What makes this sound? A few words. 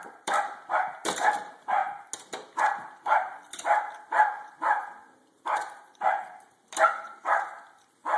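dog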